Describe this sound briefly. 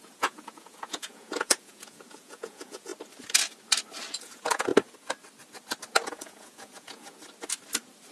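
Irregular clicks, taps and knocks of a handheld multimeter's plastic case being handled as a small screwdriver turns out its back screws and the case is opened.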